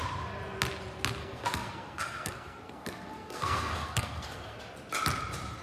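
Basketballs bouncing on a sports hall floor: about ten sharp, irregular bounces, each with a brief ringing tone and an echo from the large hall.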